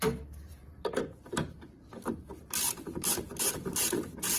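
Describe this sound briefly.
Hand socket ratchet turning a bolt at the upper engine mount.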